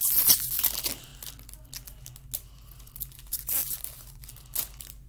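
Foil wrapper of a Pokémon TCG Chilling Reign booster pack being torn open and crinkled. The loudest tearing comes about half a second in, followed by several sharp crinkles.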